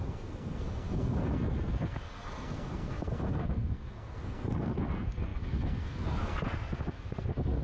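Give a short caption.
Airflow buffeting the action camera's microphone during paraglider flight: loud wind noise that swells and drops in gusts.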